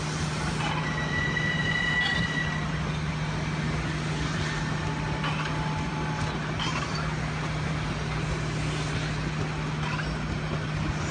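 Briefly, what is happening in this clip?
Metro-North electric commuter train rolling slowly past, with a steady low hum and wheel rumble.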